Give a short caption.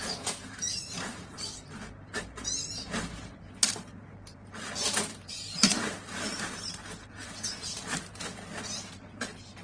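Savannah monitor feeding on a rat in a gravel-floored glass tank: a few isolated clicks.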